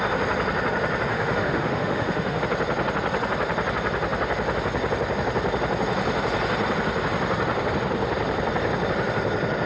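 A Chinook twin-rotor helicopter running on the ground, rotors turning, before takeoff: a steady loud noise with a fast, even blade chop and a thin steady whine above it.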